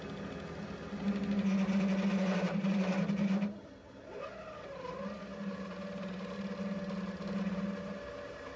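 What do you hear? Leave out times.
Mini-lathe driven by a 1 hp sewing-machine servo motor, spinning a pipe in its chuck while the tool cuts.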